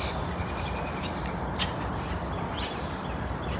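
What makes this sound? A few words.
jet airliner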